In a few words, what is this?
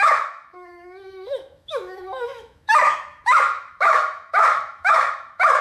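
dog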